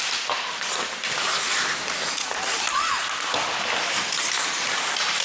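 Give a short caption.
Ice hockey skate blades scraping and carving across the ice, with sharp clacks of sticks striking the puck and the ice scattered throughout.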